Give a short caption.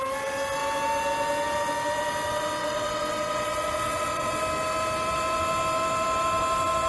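E-Ride Pro SS 2.0 electric dirt bike's motor whining and rising in pitch as the bike speeds up.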